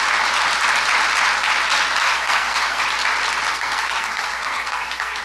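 Large audience applauding, the clapping steadily dying down and fading out near the end.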